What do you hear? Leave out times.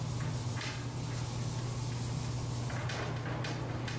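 Marker writing being wiped off a whiteboard with an eraser.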